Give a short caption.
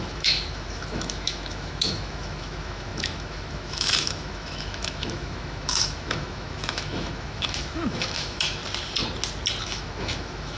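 Raw bitter melon being bitten and chewed, with many sharp, separate crunches.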